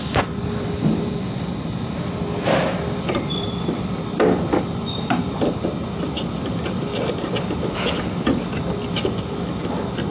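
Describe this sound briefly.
Plastic parts inside a coffee vending machine being handled and pulled out: scattered sharp clicks and knocks.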